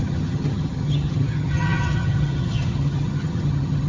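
Steady low rumble of road traffic, with a short vehicle horn toot about two seconds in.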